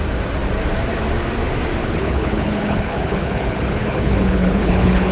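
City street traffic: a motor vehicle's engine running with a low rumble that grows slowly louder.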